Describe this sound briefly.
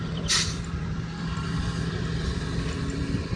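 Kobelco SK140 excavator's diesel engine running steadily as it digs and swings loads of soil to a dump truck.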